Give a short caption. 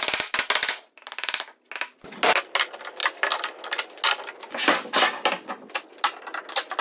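Sharp wooden knocks and clacks of pieces being handled and set down.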